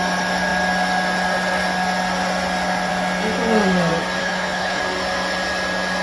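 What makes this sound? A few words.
vacuum cleaner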